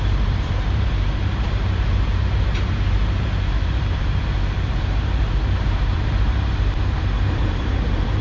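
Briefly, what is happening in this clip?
Steady low drone of idling diesel engines among parked semi trucks.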